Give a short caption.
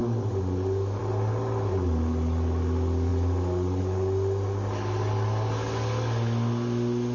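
BMW 335i's N54 twin-turbo straight-six running hard on a chassis dyno, its note climbing and dropping in steps.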